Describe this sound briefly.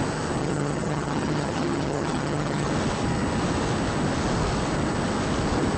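Radio-controlled model airplane in flight, heard from its onboard camera: a loud steady rush of wind on the microphone with the faint whine of the motor and propeller underneath, its pitch shifting a few times as the throttle changes.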